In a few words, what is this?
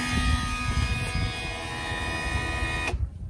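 electric motor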